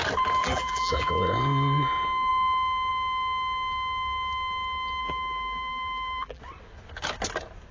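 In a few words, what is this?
warning chime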